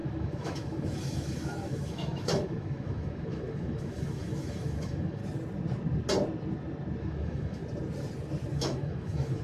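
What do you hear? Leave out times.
Commercial gas wok burners and kitchen extraction running with a steady low noise.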